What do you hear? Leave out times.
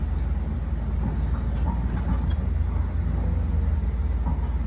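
Heavy diesel construction machinery running steadily with a deep drone.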